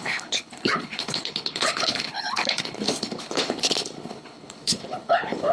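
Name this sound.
dog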